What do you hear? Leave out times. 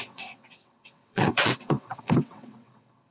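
Computer keyboard keystrokes and clicks, sharp and short, coming in a few quick clusters with short pauses between them.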